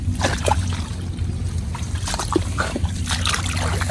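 Shallow water trickling and splashing around a ring fishing net as it is handled, with scattered small splashes over a low steady rumble.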